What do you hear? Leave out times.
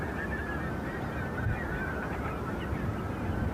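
A distant flock of birds calling, a faint, continuous chatter of many overlapping calls.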